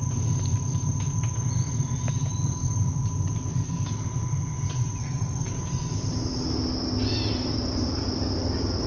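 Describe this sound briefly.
Insects droning steadily in summer woods.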